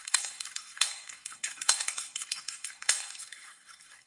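A metal fork beating a raw egg in a ceramic plate: quick, rapid clicking of the tines against the plate, with a few louder clinks, tapering off near the end.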